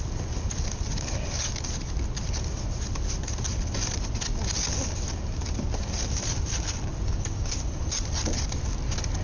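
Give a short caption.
Bedlington Terrier puppies' paws and claws tapping and scuffling on a raised dog cot and grass: a scatter of light, irregular ticks, busier at a few moments.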